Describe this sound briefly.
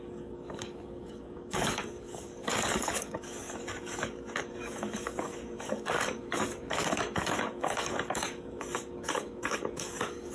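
Brown paper bag crinkling and crackling as cats tread, paw and shift inside it: irregular sharp crackles coming in dense runs with quieter gaps, over a faint steady hum.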